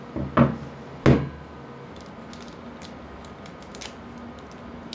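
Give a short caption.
A few knocks and light clicks in a small room.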